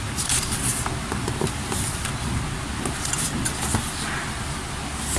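Light rustles and scattered clicks of a K-pop album and its packaging being handled and unboxed, over a steady low background rumble.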